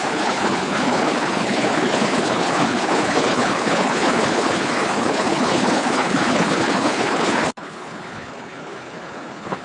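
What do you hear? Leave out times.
River rapids rushing, a steady roar of water that slowly grows louder.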